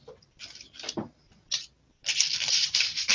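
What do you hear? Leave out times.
A bundle of boxwood sprigs brushed and dabbed across a paper bag.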